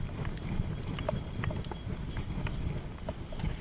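Spinning reel being cranked to bring in a hooked fish: light clicks about two a second over a steady rumble of wind and water.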